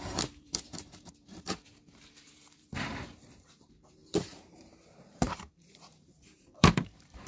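Utility knife slicing through packing tape on a cardboard box, in two short scraping strokes, followed by several sharp knocks and taps as the cardboard box is handled.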